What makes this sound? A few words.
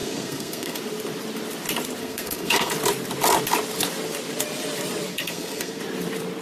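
torque wrench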